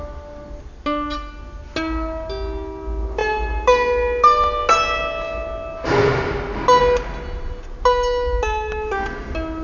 refrath, mohnweg, waldorfschule, musiktrakt
nachmittags in schulkorridor, spielen einer tischharfe, schritte und türen
soundmap nrw - social ambiences - sound in public spaces - in & outdoor nearfield recordings